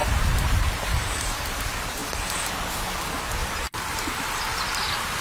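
Whole fish grilling on a bamboo rack over glowing charcoal embers: a steady crackling hiss with a couple of sharp pops, and a low rumble in the first second.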